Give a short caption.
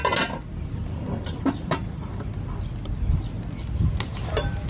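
Aluminium cooking pot and its metal lid being handled on a clay charcoal stove: several clinks and clanks as the lid is set on and later lifted off.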